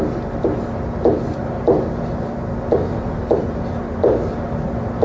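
Pen writing on a whiteboard: a string of about nine short, irregular taps and strokes as characters are written, over a steady low hum.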